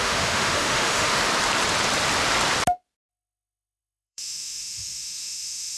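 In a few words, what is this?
cicadas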